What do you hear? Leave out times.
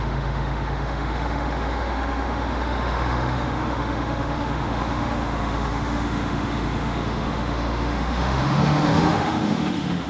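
Mack Cruiseliner cab-over semi tractor's diesel engine running, growing steadily louder as the truck approaches.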